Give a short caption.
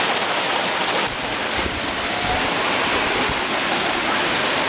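Steady rush of a small waterfall pouring over rocks, a dense even hiss of falling water.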